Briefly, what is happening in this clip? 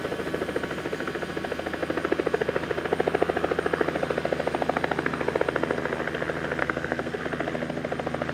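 Helicopter rotor and engine running, with the blades beating in a rapid, even pulse over a steady low hum.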